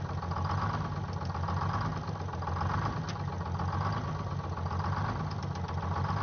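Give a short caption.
Detroit Diesel 6-71 two-stroke inline-six diesel idling.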